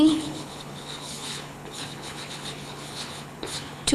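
Chalk writing on a blackboard: a run of faint, scratchy strokes as words are written out.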